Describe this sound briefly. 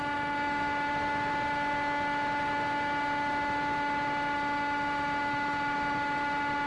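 Electric motor and propeller of a Dynam Hawk Sky RC plane whining loudly, recorded by its own onboard camera.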